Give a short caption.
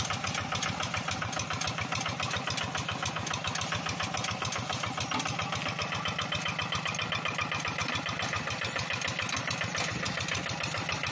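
Single-cylinder diesel engine of a two-wheel hand tractor running steadily under load as it pulls its cage wheels through paddy mud, with a rapid, even chugging beat.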